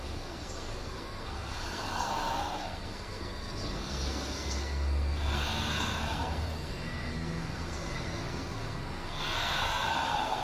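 A woman breathing deeply and audibly: three slow, soft breaths about four seconds apart.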